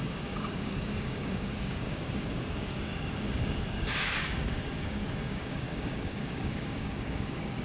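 Steady low outdoor rumble with a brief hiss about three and a half seconds in.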